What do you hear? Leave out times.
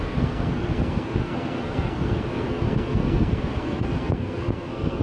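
Wind buffeting the camera microphone: a steady rushing rumble.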